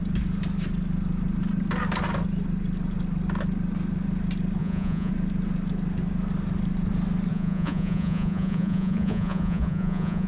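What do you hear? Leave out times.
A 60-horsepower outboard motor idling steadily in neutral, a low even hum.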